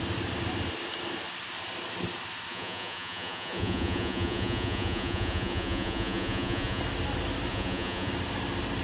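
Fishing boat's engine running steadily under heavy wind rumble on the microphone and the rush of water along the hull; the wind rumble drops away for a few seconds about a second in, then comes back.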